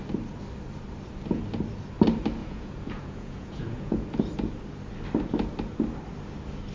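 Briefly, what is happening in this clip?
Felt-tip marker writing on a whiteboard: short, irregular strokes and taps in uneven clusters as lines of script are drawn.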